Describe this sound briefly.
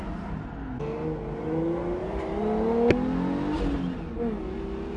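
Turbocharged 1JZ-GTE engine in a BMW E36 drift car, revving up and down over and over as the car is flicked through a drift.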